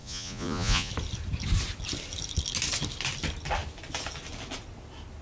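Scattered soft taps, scuffs and rustles of a small chihuahua playing with a fabric toy ball and scampering across the floor, in irregular bursts that are loudest between about one and a half and three seconds in.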